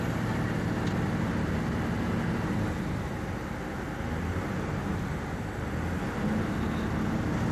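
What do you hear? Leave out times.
Airport apron bus's engine running steadily, heard from inside the cabin as it drives across the tarmac.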